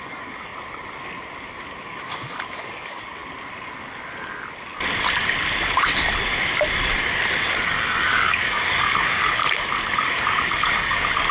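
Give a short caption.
Night chorus of frogs calling, a steady din with rows of fast trilling pulses.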